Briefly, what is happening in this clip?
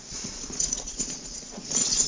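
Hands rummaging through a bag.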